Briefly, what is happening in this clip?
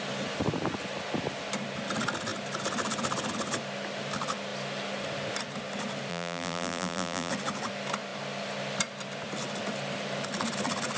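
Carrot being grated on a round stainless steel grater plate.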